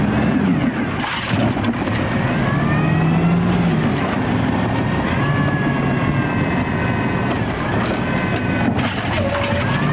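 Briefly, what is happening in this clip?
Automated side-loader garbage truck at work.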